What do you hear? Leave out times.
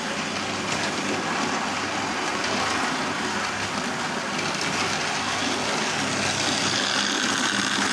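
OO gauge model train running along the track: the whir of its small electric motor and its wheels on the rails.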